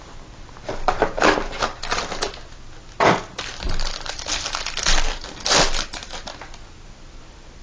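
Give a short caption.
Plastic wrapping and a foil trading-card pack crinkling and tearing in a series of short rustles as the pack is torn open.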